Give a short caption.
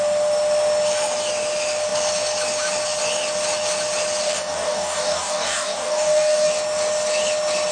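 Vacuum cleaner running steadily, a high motor whine over rushing air, as its nozzle sucks concrete drilling dust out of freshly drilled bolt holes.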